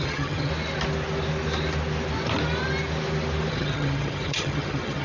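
Ribbon and deco mesh being handled and rustled while tying a wreath, with a sharp scissors snip a little before four and a half seconds in and a louder clatter just after as the scissors are set down on the table. A steady low hum runs underneath.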